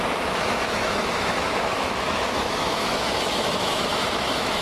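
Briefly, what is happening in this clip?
Water rushing at full flow out of an open fire hydrant outlet and spraying across pavement, a loud steady rush that does not let up. This is the hydrant's annual flush, which checks that the valve works and clears debris from the service line.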